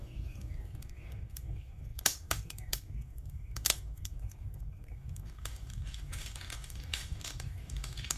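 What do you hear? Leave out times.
Scattered clicks and taps of food and kitchen things being handled over a steady low hum.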